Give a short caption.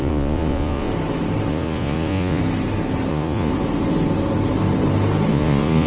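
Engine lathe running, its motor and gears giving a steady dense hum as a steel pipe turns against the cutting tool.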